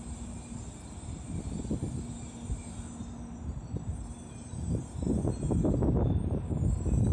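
N700 Series Shinkansen train pulling in and stopping. A steady high squeal fades out about two and a half to three and a half seconds in as the train comes to rest, followed by louder, uneven low rumbling in the last few seconds.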